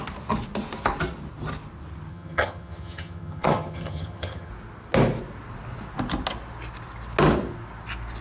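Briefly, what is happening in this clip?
Plastic latches on a hard plastic spray gun kit case snapping open.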